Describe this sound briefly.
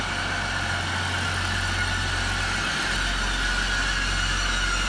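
Diesel train engines at a station platform.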